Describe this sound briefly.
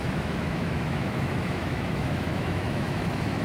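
Steady roar of city street traffic mixed with the running of a BTS Skytrain on its elevated concrete viaduct.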